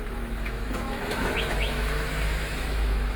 Zhejiang Road, Zhabei District - on the street
Various sounds on the street, Traffic Sound, Bicycle brake sound, Trumpet, Brakes sound, Footsteps, Bicycle Sound, Motor vehicle sound, Binaural recording, Zoom H6+ Soundman OKM II